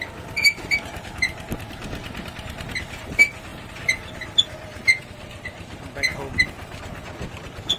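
Farm vehicle engine running steadily, heard from the wooden trailer bed it pulls along a dirt track. Frequent short, high squeaks come and go over it at irregular intervals.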